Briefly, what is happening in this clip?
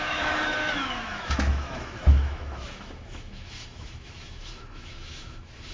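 Paint-stripping heat gun running with a steady whine.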